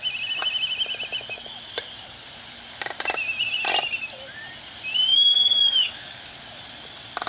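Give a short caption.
Waved albatrosses courting: sharp clicks and rapid clattering runs from their bills as they fence, with several arched, whistled calls.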